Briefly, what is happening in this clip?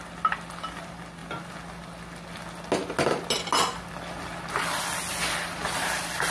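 Tomato sauce and ground pork sizzling quietly in a stainless steel skillet.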